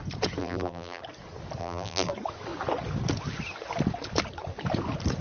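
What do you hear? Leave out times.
Canoe paddle strokes in calm water.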